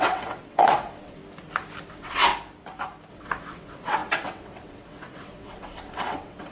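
Kitchen knife cutting beef shin on a plastic cutting board: irregular knocks and short scrapes as the blade goes through the meat and meets the board, the loudest about a second in.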